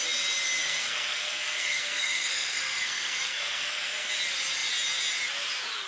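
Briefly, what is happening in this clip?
Angle grinder grinding down a rusty steel hatchet head, its motor whine wavering as the disc bites.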